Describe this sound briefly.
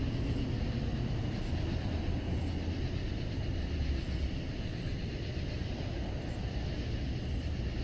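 Night chorus of cicadas and other insects: a steady high buzz with a higher, evenly pulsed chirp running through it, over a low rumble.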